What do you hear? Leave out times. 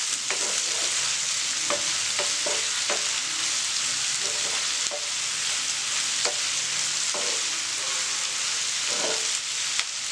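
Sliced onions and dried red chillies sizzling steadily in hot oil in a non-stick pan, stirred with a wooden spatula that scrapes and knocks against the pan now and then.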